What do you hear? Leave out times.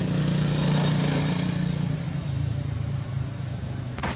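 A motor vehicle passes.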